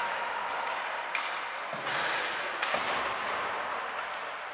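Ice hockey game sounds on the rink: a steady hiss of skates and arena noise, with a few sharp clacks of sticks and puck about a second, two seconds and three seconds in.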